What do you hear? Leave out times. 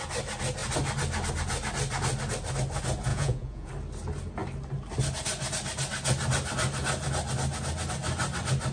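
Stiff hand brush scrubbing a white canvas sneaker, in rapid back-and-forth strokes with two short pauses.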